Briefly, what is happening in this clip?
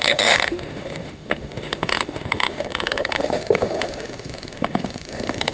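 Fly reel clicking in several short bursts of rapid clicks as its spool is turned by hand, mixed with scraping from handling the reel and line.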